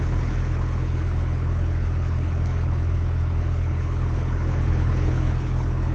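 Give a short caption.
Case IH 4230 tractor's diesel engine idling steadily.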